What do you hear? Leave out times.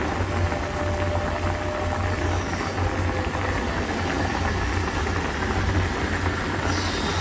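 Thick rosé tteokbokki sauce bubbling and popping steadily in a pan as it simmers, over a low steady hum.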